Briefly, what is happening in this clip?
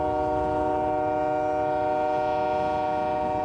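Train horn on the BNSF rotary snowplow train sounding two long steady blasts.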